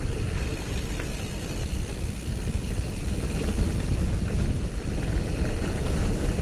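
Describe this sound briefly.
Mountain bike rolling fast downhill on a dirt road: a steady rush of tyre and wind noise.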